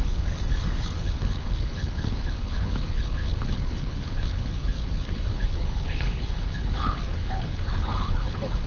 元生公園, Zhongli Dist., Taoyuan City - in the Park
in the Park, Cicada cry, traffic sound
Taoyuan City, Taiwan, 18 August 2017, ~18:00